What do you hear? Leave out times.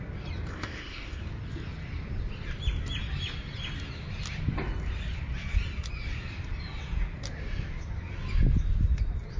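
Outdoor birds calling and chirping, some with crow-like caws, over a steady low rumble.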